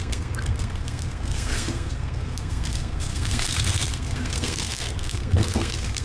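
Crinkling and rustling of empty trading-card pack wrappers being crumpled and gathered up, with a single sharp knock about five seconds in.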